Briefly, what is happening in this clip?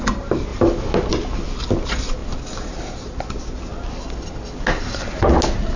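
A metal bottle used as a rolling pin, rolled and pressed over tortilla dough on a cutting board: soft rolling and rubbing with scattered light knocks.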